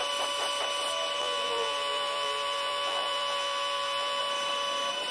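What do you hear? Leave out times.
Steady electrical hum made of several held tones that drop out and return a few times, with scattered faint clicks.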